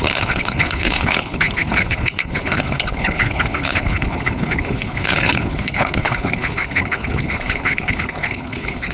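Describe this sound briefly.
Rumbling wind and rolling noise on a camera carried along a path, with frequent small rattles and a couple of sharper knocks from bumps.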